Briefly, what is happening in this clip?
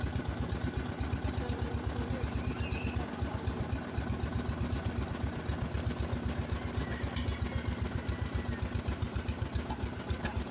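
Small boat engine running steadily at speed.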